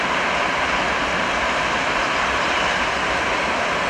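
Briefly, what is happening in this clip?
Steady, even rushing noise of a distant electric freight locomotive approaching slowly through a rail yard, mixed with general traffic ambience.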